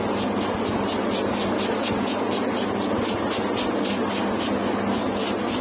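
Flat paintbrush scrubbing and dabbing paint onto paper in short, faint, scratchy strokes, about four a second.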